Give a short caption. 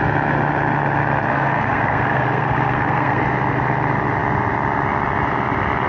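Paramotor engine and propeller droning as the paramotor flies past.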